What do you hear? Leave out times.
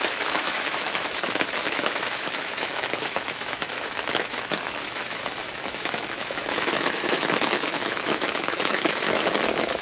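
Steady rain falling, a continuous hiss with scattered drop hits.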